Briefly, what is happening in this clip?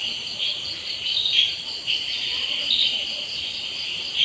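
Crickets chirping.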